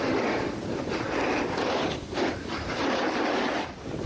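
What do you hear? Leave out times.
Wind rushing over the microphone together with skis scraping over packed snow on a downhill run.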